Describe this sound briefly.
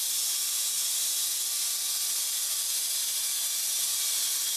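Lynx EA bandsaw mill running along a log: a loud, steady hiss with a faint high whine underneath.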